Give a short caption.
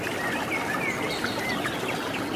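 Steady rushing of a waterfall with wild birds calling over it.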